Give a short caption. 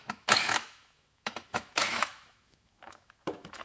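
Cordless power driver running in a series of short bursts as it backs out the bolts holding a go-kart seat and its bracket.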